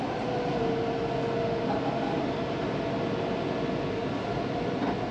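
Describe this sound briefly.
Washington Metro train heard from inside the car as it pulls out of the station. The traction motors whine, rising in pitch as it gathers speed, over a steady rumble of wheels on rail.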